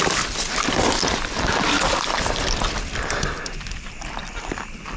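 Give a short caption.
Handling noise as a landed Murray cod is laid and held on a plastic brag mat.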